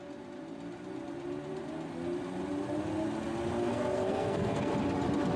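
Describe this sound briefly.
Merseyrail Class 508 third-rail electric multiple unit running in alongside the platform. Its motor hum and wheel-on-rail noise grow steadily louder as it nears and draws past, with tones that rise slowly in pitch.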